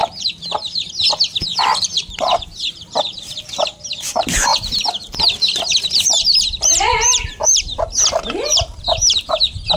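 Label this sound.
chicken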